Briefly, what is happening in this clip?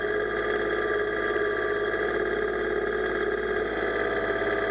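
Kubota compact tractor's diesel engine running steadily while it powers the backhoe, the boom swinging over the ditch.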